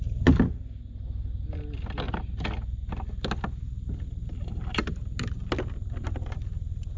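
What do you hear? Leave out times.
Handling noises in a kayak as a caught smallmouth bass is held and the landing net and paddle are shifted: scattered clicks and knocks.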